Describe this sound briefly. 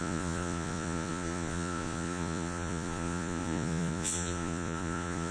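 Steady rushing air noise from a fan-type blower.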